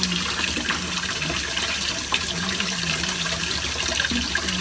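Kitchen faucet running steadily into a stainless steel sink, the stream splashing over hands peeling a hard-boiled egg beneath it.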